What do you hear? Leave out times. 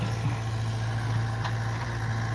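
Diesel engine of a compact crawler excavator running steadily with a low hum as the hydraulic arm works.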